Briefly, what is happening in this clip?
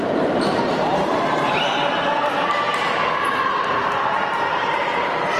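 Futsal ball kicks and sneaker squeaks on a wooden indoor court, under steady shouting and voices from players and spectators echoing in a large sports hall.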